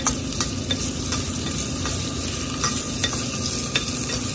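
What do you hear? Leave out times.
Green chillies frying in hot oil in a small pan, crackling and spattering, with a spoon stirring and scraping against the pan.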